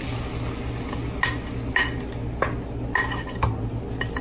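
A glass mixing bowl knocked and scraped while marinated chicken is emptied from it into a large aluminium pot: five sharp clinks about half a second apart, starting about one and a half seconds in, then a few fainter ticks.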